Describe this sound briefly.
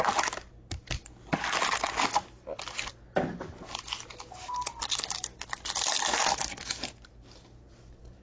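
Foil-wrapped hockey card packs crinkling as they are handled, and a pack wrapper being torn open by hand: several short bursts of crinkling and tearing.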